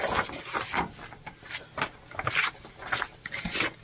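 Sheets of printed paper rustling in the hands as a quilt pattern is shuffled and held up, with a few sharp crinkles.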